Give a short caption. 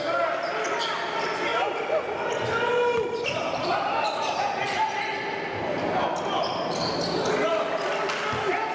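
Live game sound in a gym: a basketball bouncing on the hardwood floor amid players' and spectators' voices, echoing in the large hall.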